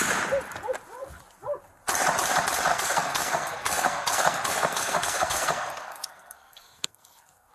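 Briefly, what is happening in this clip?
Rapid rifle gunfire, many shots in quick succession.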